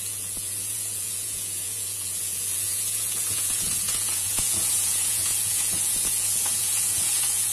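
Diced sausage and garlic sizzling steadily in hot oil in a nonstick frying pan, with a spatula stirring and scraping the pieces now and then. The sizzle grows a little louder partway through.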